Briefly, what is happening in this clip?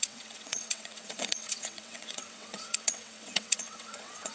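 Hose pliers and other steel tools clinking against a BMW M54B30 cylinder head as the old valve stem seals are pulled off the valve guides. Irregular sharp metallic clicks throughout.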